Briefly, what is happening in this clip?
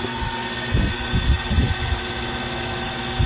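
Hoverboard hub motor, run sensorless from a motor controller with its hall sensors unconnected, spinning a fan blade at high speed: a steady electric whine of several tones over a rush of air.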